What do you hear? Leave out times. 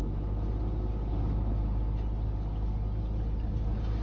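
Sea-Doo Switch jet-drive pontoon boat's three-cylinder Rotax engine running steadily at low speed.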